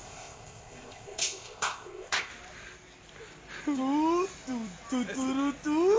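Three sharp knocks in quick succession, then loud shouting voices from about four seconds in.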